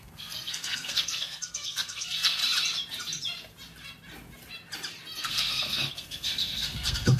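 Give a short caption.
Zebra finch bathing in a pet water fountain, fluttering its wings and splashing in flurries over the steady trickle of the fountain's spout. A few dull low thumps stand out.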